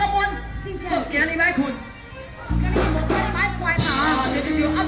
Beitou, Taipei - Taiwanese Opera
Taiwanese Opera, Zoom H4n + Soundman OKM II